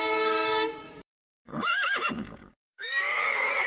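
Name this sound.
train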